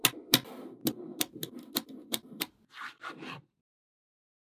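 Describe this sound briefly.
Small neodymium magnet balls clicking and snapping together as cubes of them are pushed and joined.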